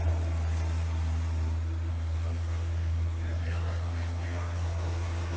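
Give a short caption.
Heavy diesel equipment engine running steadily, a deep, unbroken drone.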